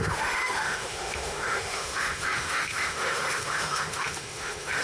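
Black Jersey Giant chickens clucking softly in a pen, with a faint falling call early on and one short louder note near the end.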